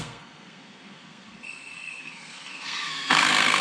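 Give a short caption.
Cordless drill driving screws into the wooden ladder's rungs.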